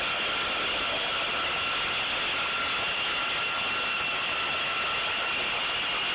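Flatbed tow truck's winch and hydraulics running steadily with a high, even whine as they pull a car up the tilted bed.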